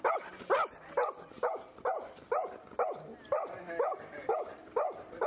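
Golden retriever barking steadily, about two short barks a second.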